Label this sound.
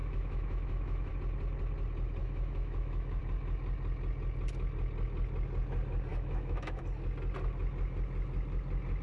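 truck engine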